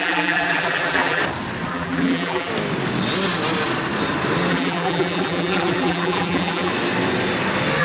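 Quad (ATV) engines running, steady at first, then rising and falling in pitch as they rev; the sound breaks off abruptly about a second in and comes back changed.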